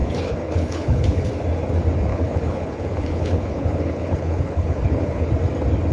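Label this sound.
background rumble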